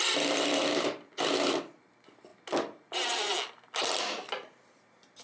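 DeWalt cordless impact driver running screws through a steel hinge into a plywood jig base, hammering in several bursts: a long one of about a second at the start, then shorter ones with brief pauses between.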